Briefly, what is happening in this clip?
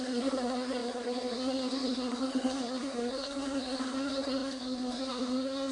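A colony of honeybees buzzing inside a hollow tree-trunk nest: a dense, steady hum whose pitch wavers as many wings beat at once.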